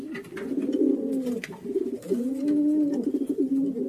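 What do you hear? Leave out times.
Pigeons cooing: low coos that rise and fall, repeated and overlapping almost without a break, with scattered sharp clicks.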